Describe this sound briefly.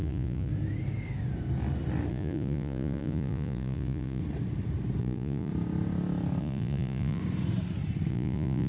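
Many motorcycle engines of mixed types running together in a loud, steady rumble as a dense column of bikes rides slowly past, with individual bikes revving up and down now and then.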